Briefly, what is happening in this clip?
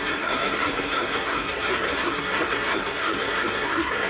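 Moto Guzzi Stelvio's transverse V-twin idling steadily just after a cold start in near-freezing weather.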